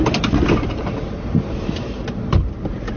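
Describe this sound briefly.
Someone getting into a parked car.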